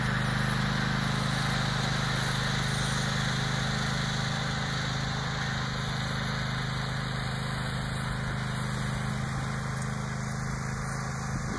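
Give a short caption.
Garden tractor engine running steadily while pulling a disc harrow through tilled garden soil.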